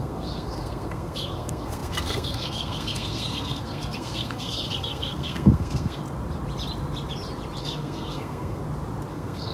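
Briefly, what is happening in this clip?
Small garden birds, great tits and blue tits, fluttering and splashing at a shallow bird bath.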